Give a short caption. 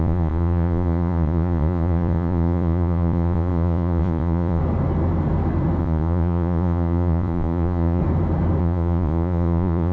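Steady cabin noise of a Boeing 737-700 climbing, heard inside the cabin: the CFM56-7B turbofan engines' low drone under a rush of airflow, with a faint steady high tone.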